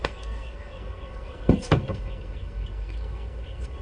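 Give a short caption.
A few light knocks and clicks as a metal automatic greenhouse vent opener is handled and held against a wooden wall frame.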